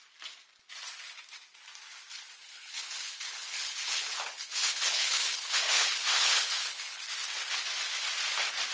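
Tissue paper crinkling and rustling as sheets are handled and tucked into a gift bag, growing louder about halfway through.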